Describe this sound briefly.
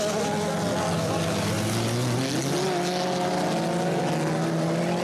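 Engines of several autocross cars revving hard on a dirt track, their pitch climbing through each gear and dropping sharply at the shifts, again and again as the cars race past.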